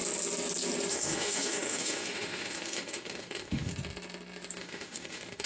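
Water spraying into the stainless basket of a GE GTW465 top-load washer at the start of its drain-and-spin cycle, the hiss fading over the first few seconds above a steady low hum from the machine. A dull thud comes about four seconds in, and a sharp clunk near the end as the lid lock engages and clamps.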